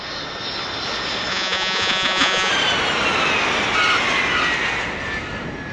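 Jet airliner cabin noise from beside the wing on landing: a steady rush of engine and air noise under a high engine whine that slowly falls in pitch. It swells in the middle and eases off near the end.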